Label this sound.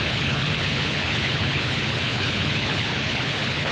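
ambient noise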